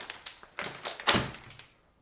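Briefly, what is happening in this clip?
Laminated MRE food pouch rustling and crinkling as it is handled and opened, with several sharp knocks.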